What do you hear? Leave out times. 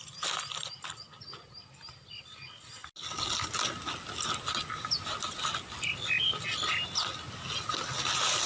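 Crackling, rustling and sharp clicks of charred, dried banana-leaf wrappings and their tie strips being handled and pulled open on a woven basket tray.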